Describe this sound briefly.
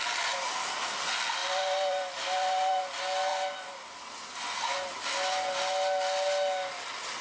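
1948 Lionel 2026 model steam train running on its track, its whistle sounding a steady two-note chord. First comes a string of short toots.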